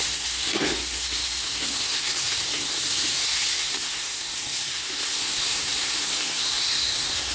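Masala-marinated fish pieces shallow-frying in oil on a dosa tawa over a slow flame: a steady sizzle. About half a second in comes one sharp tap of the metal spatula.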